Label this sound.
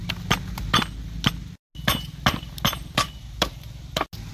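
sticks knocking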